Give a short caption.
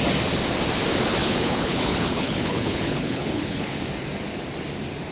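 Ocean surf.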